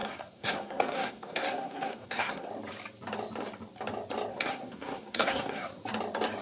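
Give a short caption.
Steel spatula scraping and stirring spice paste around a nonstick kadai.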